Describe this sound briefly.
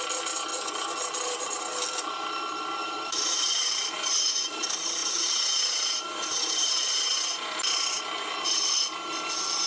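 Wood lathe turning a block of wood while a hand-held chisel cuts into it: a continuous hissing scrape that swells and drops as the tool bites, over a steady whine.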